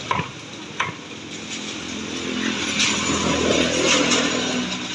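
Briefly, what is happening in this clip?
Cleaver chopping roast duck on a thick wooden chopping block.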